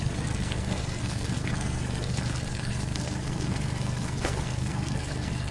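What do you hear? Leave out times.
Boat running on the river: a steady low motor drone with water rushing and splashing against the hull.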